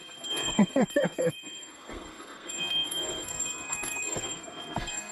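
Mountain bike disc brakes squealing: a steady high-pitched ring that grows stronger about halfway in. The brakes are overheated, 'on fire' from braking on the descent.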